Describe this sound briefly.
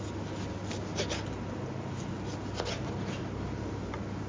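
Knife cutting a pepper on a plastic cutting board.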